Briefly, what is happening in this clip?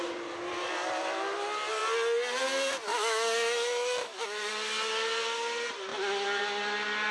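Ferrari 333 SP's 4.0-litre V12 race engine at full throttle. It is heard first from trackside, accelerating with its pitch climbing in steps through quick upshifts.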